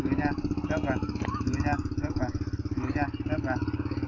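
Small engine running steadily at idle, with a rapid, even pulse, off to the side.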